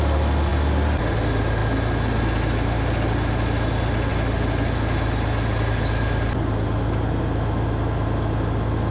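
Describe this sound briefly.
Farm tractor engine running steadily.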